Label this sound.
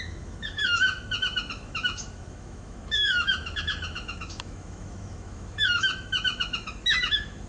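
toucan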